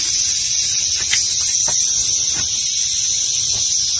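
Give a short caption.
A steady, high-pitched chorus of insects shrilling.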